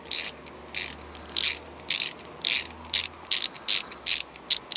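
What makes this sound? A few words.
tap handle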